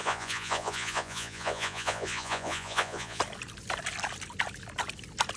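Water splashing and trickling in a rapid, irregular patter of small splashes, in an opened irrigation pipe that keeps refilling with water from the line.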